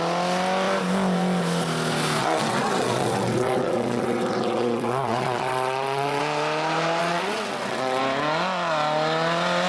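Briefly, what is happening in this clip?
Race car engine revving hard and dropping off again and again as it accelerates and brakes between slalom cones.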